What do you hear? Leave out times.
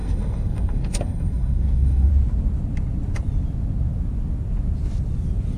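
A few light, sharp clicks of a metal-backed brake pad knocking against a motorcycle's Nissin front brake caliper as it is worked in and out by hand, over a steady low outdoor rumble.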